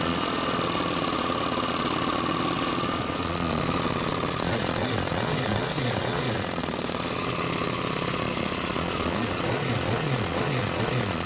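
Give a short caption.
Toyan FS-S100 four-stroke nitro glow engine running fast on a bench stand while its carburettor is adjusted. Its pitch repeatedly wobbles up and down in spells.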